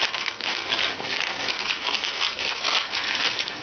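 Newspaper sale flyer rustling and crackling as it is folded and handled: a continuous run of paper crinkles.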